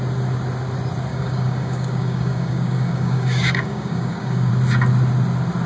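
Short, high animal chirps, four of them at gaps of one to two seconds, over a steady low hum.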